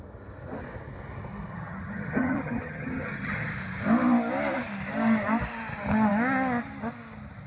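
Mk2 Ford Escort rally car's engine revving hard, its pitch sweeping up and down several times as it powers through a water splash on a gravel stage, with the rush of spray and gravel under it. It is loudest in the middle seconds as the car passes close.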